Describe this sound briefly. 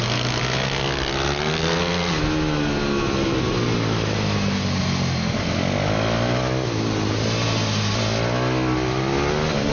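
150cc pitbike engine heard onboard.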